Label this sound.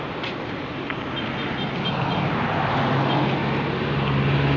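vehicle engine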